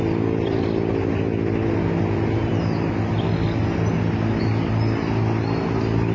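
A steady, low motor drone running without a break, with faint short high bird chirps now and then.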